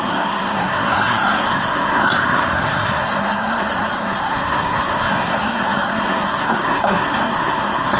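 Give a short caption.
Caterpillar 416E backhoe loader's diesel engine running steadily while the backhoe arm works in brush, with a few sharp cracks of wood breaking.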